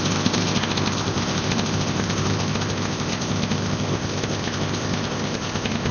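An engine running steadily at one speed, a low even hum.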